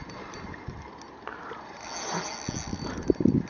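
Spinning reel being cranked against a hooked carp, giving light clicking and ticking as the line comes in, with a short low sound about three seconds in.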